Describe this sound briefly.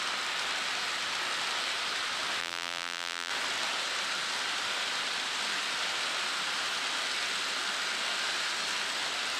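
Model train rolling along the layout's track: a steady, even hiss of wheels on rail with a faint steady whine.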